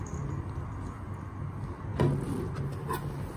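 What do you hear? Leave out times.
Chicken soup boiling in a stainless steel saucepan on a gas stove, with the metal pot lid knocking against the rim.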